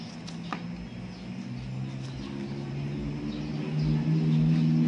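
A paper instruction booklet is handled and leafed through, with a couple of sharp clicks in the first second. From about two seconds in, a low, steady engine hum grows louder.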